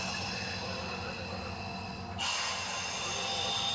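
Fishing boat machinery running steadily with a low hum. About two and a half seconds in, a high squeal and hiss start suddenly.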